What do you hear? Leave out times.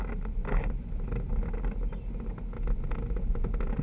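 Jeep engine running steadily at crawling speed on a rough trail, a continuous low rumble, with frequent short knocks and rattles as the Jeep works over rocks and ruts.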